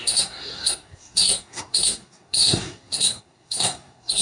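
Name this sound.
sound track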